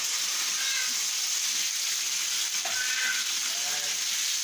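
Masala-coated whole fish sizzling steadily as it fries in hot oil in a shallow pan, a loud continuous hiss.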